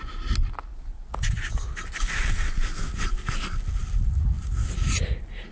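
Footsteps crunching and shuffling on dry leaves and loose stones, with rustling and knocks from handling the handheld camera. A sharp knock comes about half a second in, and dense crunching follows for several seconds.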